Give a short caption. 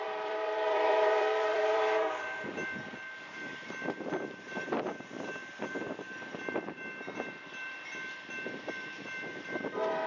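Norfolk Southern GE D9-40CW diesel locomotive's air horn sounding for a grade crossing as the train approaches.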